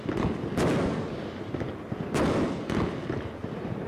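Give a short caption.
Heron Cake 456 consumer firework batteries (cakes) firing: a rapid string of launch thumps and shell bursts over constant crackle.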